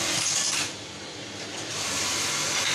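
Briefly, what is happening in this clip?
Industrial sewing machinery.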